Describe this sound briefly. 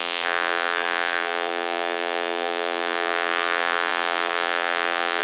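Metalworking shop machinery in a series of abrupt changes.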